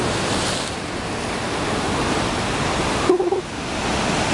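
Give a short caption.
Ocean surf washing over a rocky shore: a continuous rushing of waves and foam.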